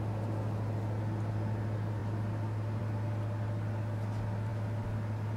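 A steady low hum with an even hiss behind it, holding the same pitch and level throughout.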